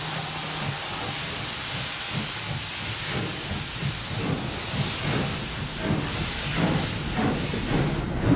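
Steam locomotive standing at the platform and blowing off steam with a loud, steady hiss. From about four and a half seconds in, a run of irregular low knocks joins the hiss.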